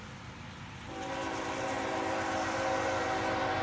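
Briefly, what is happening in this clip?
A diesel-hauled loaded coal train approaches a grade crossing.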